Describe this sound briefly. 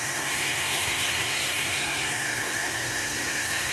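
Handheld heat gun blowing steadily.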